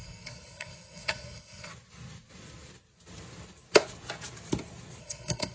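A sponge dish brush scrubbing a soapy kitchen sink, with scattered clicks and knocks as it strikes the sink. The sharpest knock comes about three and a half seconds in, with several more near the end.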